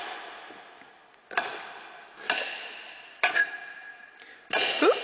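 Kitchen knife chopping cucumber on a chopping board: single sharp chops about a second apart, each leaving a short ringing tail.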